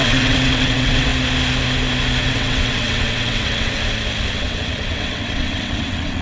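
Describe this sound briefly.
Sportbike engine on a downhill run, mostly on a closed throttle with its pitch slowly sinking.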